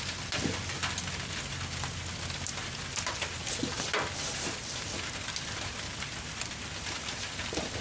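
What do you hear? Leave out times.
Wood and brush campfire crackling.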